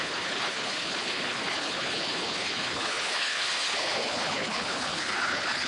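Jet dragster's turbojet engine running at full power with its afterburner lit: a loud, steady rushing noise with a faint high turbine whine above it, swelling a little midway.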